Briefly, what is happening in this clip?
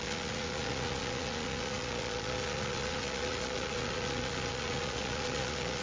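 Tow boat engine running steadily at speed, a constant drone, over the loud rush of water spray thrown up by a barefoot water skier's feet and the wake.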